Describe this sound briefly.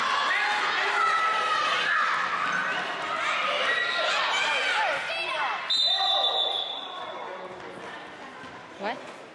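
Spectators and players in a reverberant gym shouting and calling out over a youth basketball game, with a basketball bouncing on the hardwood floor.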